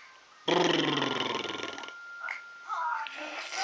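A loud, low, guttural growl-like vocal sound lasting about a second and a half, followed by softer, higher babbling sounds. A faint steady high tone runs underneath.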